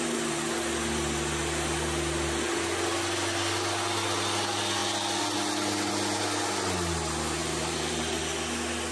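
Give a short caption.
Vintage Hoover canister vacuum cleaner running steadily on carpet, with its powered floor nozzle pushed back and forth: a motor hum under a wide rush of air.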